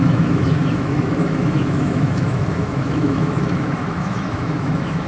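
Steady low outdoor rumble with no clear events, with a few faint short high chirps above it.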